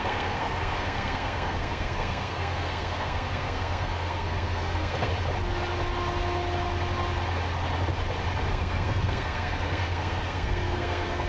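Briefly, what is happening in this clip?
Steady running noise of an AC double-decker express train at speed, heard from aboard.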